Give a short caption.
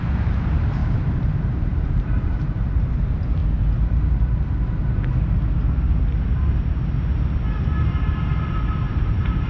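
Steady low rumble of open-air city ambience: wind buffeting the microphone over the hum of distant traffic.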